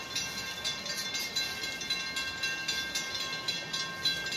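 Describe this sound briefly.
Railroad grade-crossing warning bells ringing in a fast, even rhythm, with steady tones held underneath and a low rumble.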